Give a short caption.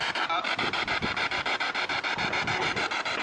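P-SB7 spirit box sweeping rapidly through radio stations, heard through a small speaker. It makes a fast, even chopping of static with a few brief scraps of broadcast sound.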